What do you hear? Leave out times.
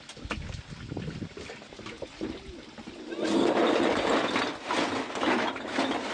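Red clay hollow bricks tipped from a wheelbarrow, clattering and knocking onto a pile of bricks in two loud runs.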